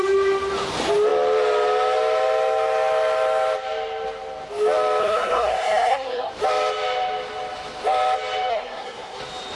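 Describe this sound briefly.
Steam whistle blowing in several long, steady blasts, with short bursts of hissing steam between the first blasts.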